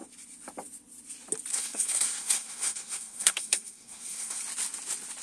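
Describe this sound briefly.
Plastic water bottle of petrol and two-stroke oil shaken by hand to mix the fuel.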